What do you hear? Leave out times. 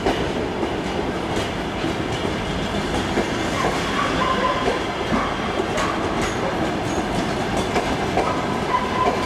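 The sleeper coaches of the Armenian Railways night train "Ararat" roll steadily past as the train pulls out, their wheels clicking over the rail joints.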